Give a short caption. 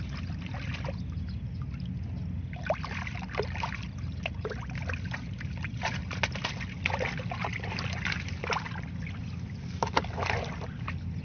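Shallow muddy water splashing and sloshing in irregular bursts as someone wades through it and scoops with a plastic basket, over a steady low rumble.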